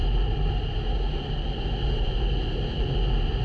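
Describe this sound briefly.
Motorcycle riding along a hard-packed gravel road: a steady, loud rush of wind on the microphone mixed with engine and tyre noise, unbroken throughout.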